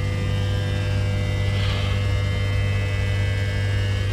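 A low steady hum, with a faint brief noise about two seconds in.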